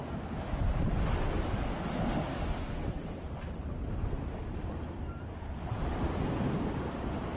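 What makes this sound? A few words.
ocean surf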